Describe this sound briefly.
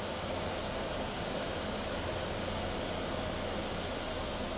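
Cessna Grand Caravan's single PT6A turboprop engine and propeller, heard inside the cabin as a steady drone mixed with airflow noise during the approach and landing.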